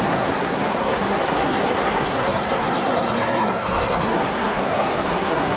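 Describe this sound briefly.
Steady rushing of a flowing river.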